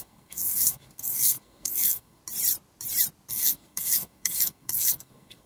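Kai Shun chef knife being sharpened on the wet 1000-grit side of a Kai combination whetstone: a quick run of about ten hissing scrapes, nearly two a second, stopping a little over four and a half seconds in.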